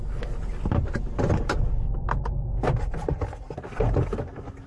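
Inside a Nissan car's cabin: a low rumble with a string of knocks and clicks, the loudest about a second in and about four seconds in. The rumble fades near the end.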